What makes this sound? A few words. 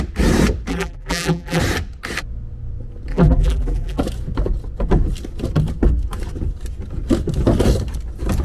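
hand tools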